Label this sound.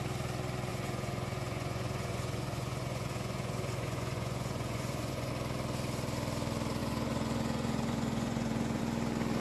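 combine harvester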